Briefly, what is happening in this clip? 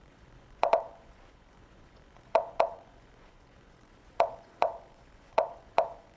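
Online chess move sounds.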